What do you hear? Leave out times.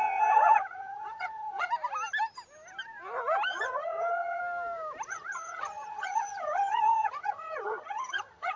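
Coyotes howling and yipping, with several wavering, gliding calls overlapping at once.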